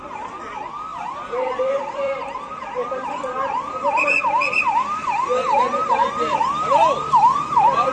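Vehicle siren on a passing police convoy sounding a fast yelp, about two and a half falling wails a second, growing louder as the vehicles approach. A second, lower siren wails underneath at times.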